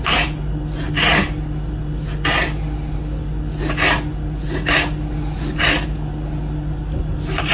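Small kitchen knife slicing cherry tomatoes in half on a wooden cutting board: a short cut through skin and flesh ending on the board roughly every second.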